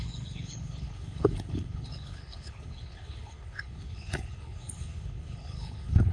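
A pig-tailed macaque biting and chewing at a small cardboard drink carton, with a few scattered sharp clicks and crinkles. A low rumble grows louder near the end.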